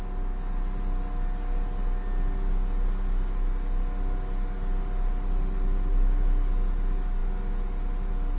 Passenger tunnel under the train
Recorded in a tunnel under the track as the train arrives and leaves. A few people leave by the tunnel.
MixPre 6 II with 2 Sennheiser MKH 8020s.